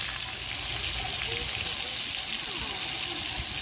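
Steady hiss of water spraying from splash-pad nozzles and arch sprayers onto wet concrete.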